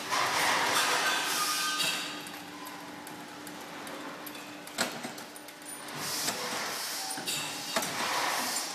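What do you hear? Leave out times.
Metalworking factory machinery, flywheel punch presses among it, running with a steady hum under repeated metallic clanks and knocks. Several loud stretches of hissing noise rise over it.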